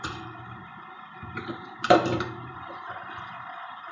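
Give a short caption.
Metal utensil knocking against a steel cooking pot of vegetables on a gas stove.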